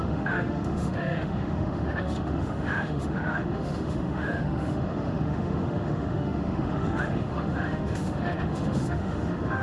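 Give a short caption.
Jet airliner cabin noise: a loud, steady roar of engines and airflow with no breaks. A woman's voice is talking underneath it, largely drowned out.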